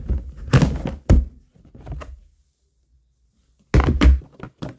Sound effects > Objects / House appliances
OBJCont-Samsung Galaxy Smartphone, CU Bin, Plastic, Unlatch, Open, Close, Latch Nicholas Judy TDC
A plastic bin unlatch, open, close and latch.
bin, close, foley, latch, open, Phone-recording, plastic, unlatch